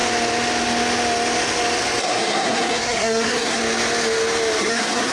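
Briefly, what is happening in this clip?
Pulling tractors running flat out under load, dragging the weight-transfer sled. First a single-stack tractor's engine holds a steady pitch.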